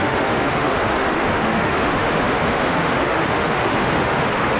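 Steady rushing of water from a nearby mountain creek or waterfall, a constant even roar with no change in level.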